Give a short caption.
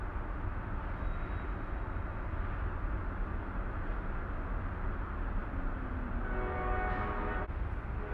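Steady rumbling noise.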